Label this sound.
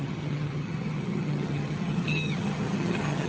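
traffic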